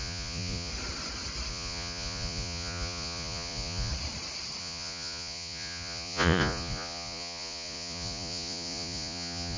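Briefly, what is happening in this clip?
Steady high buzzing of cicadas.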